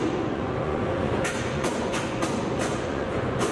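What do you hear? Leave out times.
Heavy truck sounds.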